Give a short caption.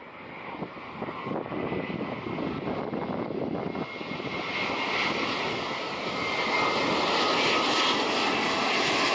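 Airbus A350-941's Rolls-Royce Trent XWB turbofan engines on landing approach.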